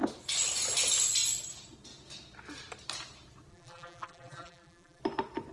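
Glass hot sauce bottle and spoon handled on a table: two sharp knocks near the start, about a second of hissing noise, a single click halfway through, and two more knocks near the end as the bottle is recapped.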